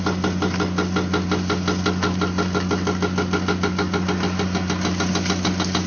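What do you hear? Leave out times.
Heavy hydraulic excavator's diesel engine running steadily with a rapid pulsing drone.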